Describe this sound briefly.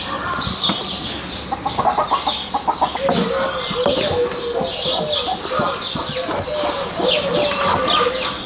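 Hens clucking in runs of short repeated calls, mixed with sharp knocks of a kitchen knife cutting through a raw potato onto a wooden chopping block.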